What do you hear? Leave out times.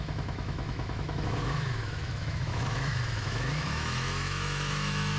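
Yamaha Virago 535's air-cooled V-twin running on choke from a cold start, with a new fuel pump fitted. It runs with an even, pulsing beat.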